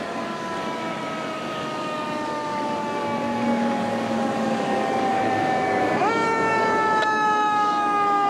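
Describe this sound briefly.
Fire engine siren wailing.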